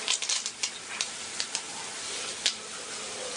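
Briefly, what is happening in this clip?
A garden hose jet spraying water onto rubber car floor mats on concrete.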